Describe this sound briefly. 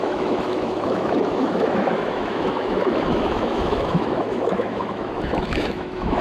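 Steady rush of moving water.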